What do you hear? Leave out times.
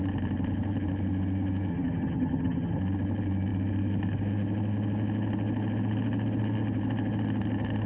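Motorcycle engine running steadily under way, with road and wind noise.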